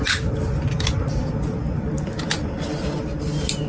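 Steel pliers clicking against the pins of an old pocket knife as they are worked to pull the pins out: four sharp metal clicks, the first about a quarter second in and the loudest.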